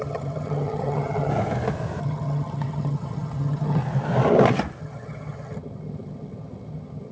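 A low rumble that slowly builds and swells into a loud rushing peak a little past four seconds in, then drops away quickly to a faint noise.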